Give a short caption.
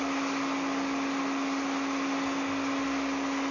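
Wet/dry shop vac running as a blower, pushing a steady rush of air through a homemade venturi tube, with a strong motor whine.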